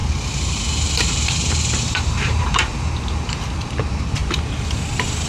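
Paint roller worked over a step and in a metal paint tray: a soft hiss with a scattered run of light clicks and taps.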